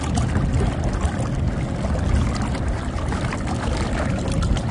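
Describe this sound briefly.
Water splashing and trickling around the hull of a small inflatable boat cruising slowly under a 12V electric motor, over a steady low rumble.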